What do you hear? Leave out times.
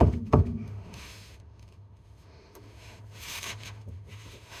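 Hand tools working on the steering linkage under a 1995 Mercedes-Benz E320.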